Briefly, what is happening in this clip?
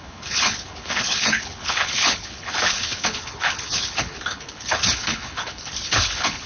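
Hand pick (kazma) scraping and chipping at a cave's rock ceiling.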